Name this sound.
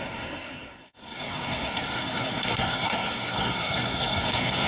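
outdoor ambience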